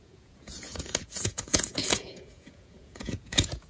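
A trading card being slid into a rigid clear plastic toploader: faint scraping and rustling of card and plastic rubbing together, then a couple of light clicks near the end.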